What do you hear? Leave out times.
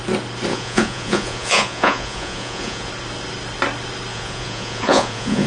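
Small ticks and clicks of a screwdriver working a screw out of a plastic gas-monitor housing.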